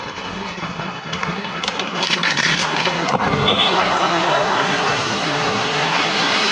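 A motor vehicle's engine running close by, a steady low hum that grows louder about halfway through and then holds.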